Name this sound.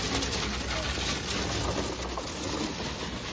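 concrete pump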